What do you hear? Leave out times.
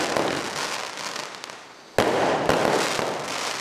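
Bright Star 2397 War Machine 224-shot compound firework barrage firing. It opens with a few whistles falling in pitch.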